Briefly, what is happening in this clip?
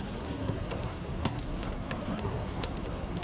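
Typing on a slim low-profile keyboard.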